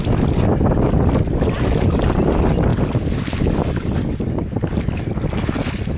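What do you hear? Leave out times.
Wind buffeting the microphone, rising and falling, over the splashing of a German shepherd pawing and digging in shallow water.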